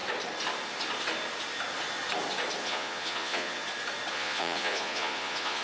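Clothes peg assembly machine with vibratory bowl feeders running: a steady, dense clatter of many small clicks as plastic peg parts are fed and assembled.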